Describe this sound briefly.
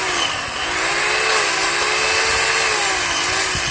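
Chainsaw cutting into a tree trunk.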